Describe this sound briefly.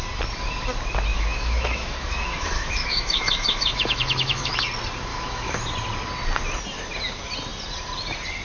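Songbirds singing.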